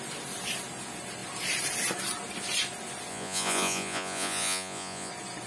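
White polystyrene foam sheet being handled and laid on a tabletop, with faint scraping and rustling and a couple of light knocks between about one and a half and four and a half seconds in, over a low steady background hum.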